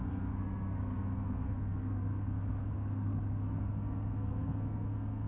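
Steady road and engine noise inside a moving car, a constant low rumble with a hum underneath.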